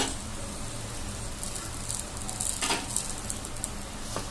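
Puran poli frying on a hot tava: a light steady sizzle with faint crackles as oil is spooned onto it. Two short knocks, the first less than half a second in and the louder, the second a few seconds later.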